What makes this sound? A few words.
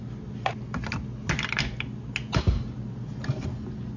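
coffee maker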